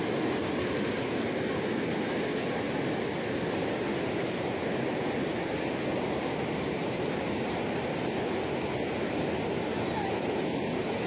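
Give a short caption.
Shallow river water rushing steadily over boulders and through small rapids.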